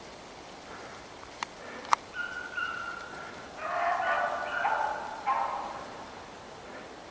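Hunting hounds baying in the distance while running a hare's trail: short bouts of held, wavering bawls, strongest in the second half. Two sharp clicks come about one and a half seconds in.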